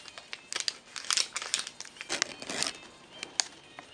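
A wrapper crinkling as it is handled, in irregular sharp crackles that come thick for the first three seconds and thin out to a few toward the end, with a brief soft rushing noise about two and a half seconds in.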